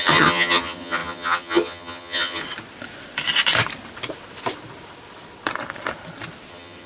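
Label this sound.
die-cutting machine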